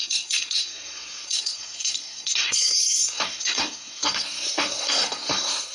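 A metal spoon tapping and scraping against a small glass bowl, a sharp ringing clink about two and a half seconds in, then a metal ladle stirring and scraping in a non-stick pan of soup with quick repeated strokes.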